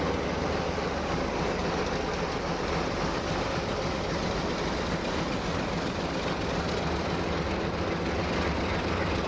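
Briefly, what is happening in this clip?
LDE2100 (060-DA) diesel-electric locomotive with its Sulzer diesel engine, approaching and growing louder.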